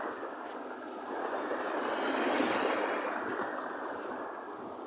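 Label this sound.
ocean waves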